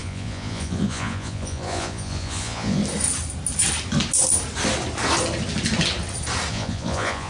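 Two dogs at play, a young Great Dane mix and another dog: brief dog vocal sounds and scuffling movement on a hard floor, with one sharp clack about four seconds in.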